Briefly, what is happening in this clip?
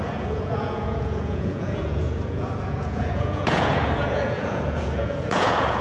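Cricket balls knocking off bats, the artificial-turf pitch and the netting in indoor practice nets.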